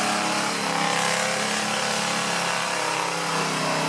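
GAZ-66 army truck's engine running at steady revs close by, with a constant low drone.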